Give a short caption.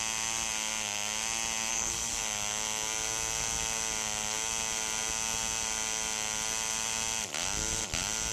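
1960 M.E. Heron 1cc model aircraft diesel engine running flat out on a test stand, turning an 8x6 Keilkraft propeller: a steady, high-pitched buzz with a slight waver.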